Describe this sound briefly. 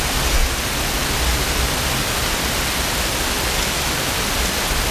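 Wind buffeting the microphone of a handheld camera outdoors, a steady rumbling hiss.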